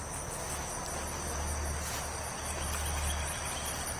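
Insects chirping in a steady high trill with fast, even pulses, over a low, uneven rumble.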